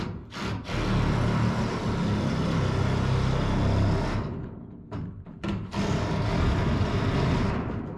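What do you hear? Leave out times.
Power metal shear cutting ribbed steel roofing panel, running in several bursts.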